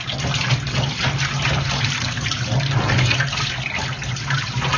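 Steady rush of water from a kitchen sink's pull-out sprayer, splashing onto a dog being rinsed in the sink.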